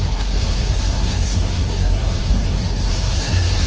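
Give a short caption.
Car driving on a wet road: a steady low rumble of engine and road noise with tyre hiss.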